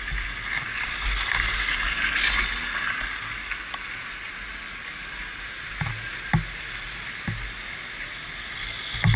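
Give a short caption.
Motorcycle ride heard from a helmet-mounted camera: steady wind rush and engine noise.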